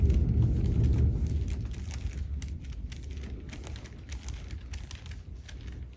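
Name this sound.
massage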